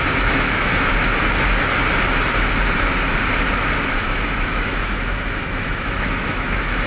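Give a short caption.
Motorcycle riding at road speed.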